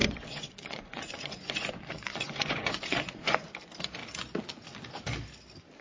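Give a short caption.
A bunch of keys jangling and clicking as a key is worked in a brass doorknob lock, in a dense run of small metallic jingles and clicks.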